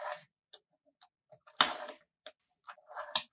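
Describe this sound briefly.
Small metal magnetic balls clicking and clacking as sheets of them are pulled apart, snapped together and pressed into place, in irregular runs of sharp ticks with short pauses.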